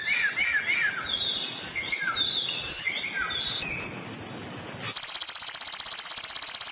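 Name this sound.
bird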